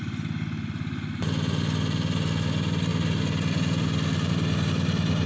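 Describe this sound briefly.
Castelgarden JTP 92 ride-on lawn tractor's engine running steadily as the tractor drives across grass.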